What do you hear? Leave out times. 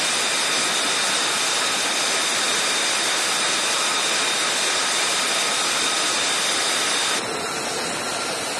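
Jet engine running on an aircraft carrier's flight deck: a loud, steady rush with a high, steady whine over it.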